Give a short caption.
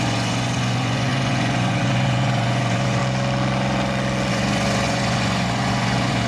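Oliver 1800 tractor's six-cylinder engine running hard as it pulls a weight-transfer sled.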